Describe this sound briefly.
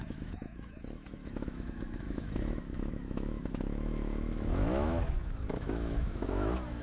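A trials motorcycle engine running close to the rider, blipped and revved in repeated short bursts that rise and fall in pitch as the bike is worked over rocks and steps.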